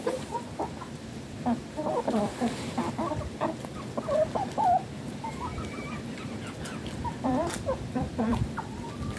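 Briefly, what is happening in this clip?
A flock of chickens clucking and calling in short, scattered calls.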